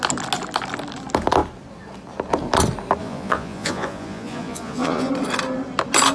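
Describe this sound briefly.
Ice clinking in a plastic cup of iced coffee as a straw stirs it.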